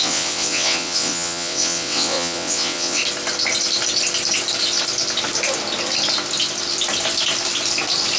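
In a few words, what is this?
frying food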